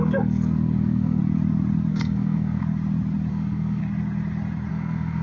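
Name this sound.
car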